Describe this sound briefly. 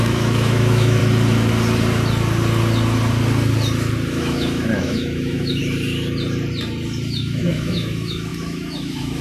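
A steady motor drone, a low hum with a hiss above it, starts abruptly.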